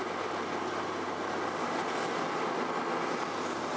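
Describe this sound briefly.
Liebherr R 954 B crawler excavator running under load, its diesel engine and hydraulics working steadily as its demolition grab tears at a building's roof frame.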